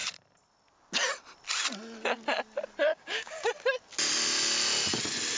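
Cordless drill boring into the thick plastic lid of a bin, whirring in a short burst at the start and in a steady run of about a second and a half near the end. It is drilling a series of holes by hand to cut out an opening for a drain pipe, for lack of a hole saw.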